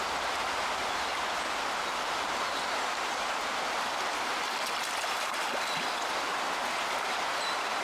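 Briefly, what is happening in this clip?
Shallow river current rushing steadily over riffles.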